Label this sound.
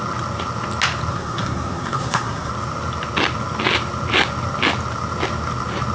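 chewing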